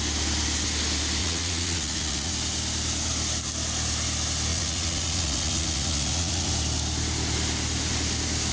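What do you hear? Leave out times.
Tractor-driven paddy thresher running steadily: a low engine hum under a constant hiss from the threshing drum.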